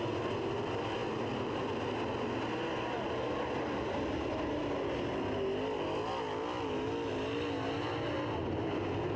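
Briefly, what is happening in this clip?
A field of dirt late model race cars at speed, their V8 engines loud and steady, pitch wavering up and down as the cars go through the turns.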